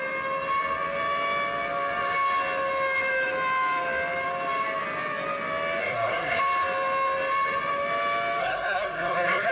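Police siren wailing continuously at a high, held pitch that wavers slowly up and down, as a police car speeds through city streets.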